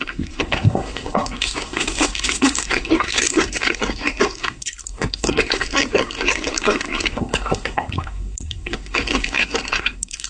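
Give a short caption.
Close-miked wet chewing of a mouthful of rosé jjimdak, Korean braised chicken with noodles in a creamy sauce, with dense clicking mouth noises and a few brief pauses.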